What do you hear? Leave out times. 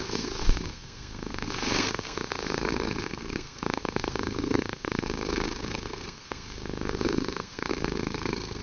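Domestic cat purring steadily as he has his chin scratched.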